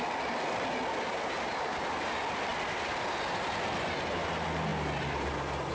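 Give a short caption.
Two horn blasts from a WAP-5 electric locomotive.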